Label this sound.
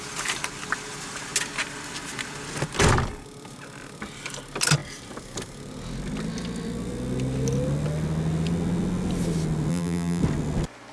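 car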